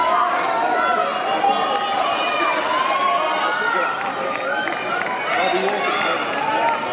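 Several people talking at once: indistinct, overlapping chatter with no clear words.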